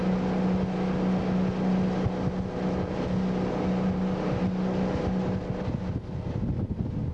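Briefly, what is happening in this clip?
Motor of a ski boat towing a barefoot skier, running as a steady drone under wind and water rush.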